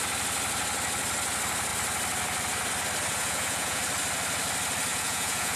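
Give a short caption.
Bandsaw sawmill running, its band blade sawing lengthwise through a log.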